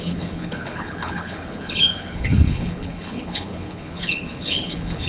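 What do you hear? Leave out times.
Small birds chirping: many short, quick downward-sliding chirps repeated throughout. A few low bumps sound under them.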